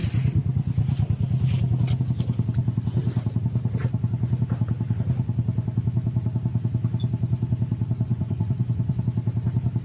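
Diesel engine of a two-wheel walking tractor idling steadily, with an even pulse. A brief loud rushing noise comes just after the start.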